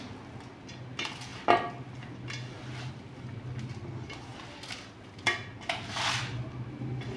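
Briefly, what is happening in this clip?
Hands mixing marinated fish pieces in a steel plate: wet squishing and rubbing with scattered clinks against the metal.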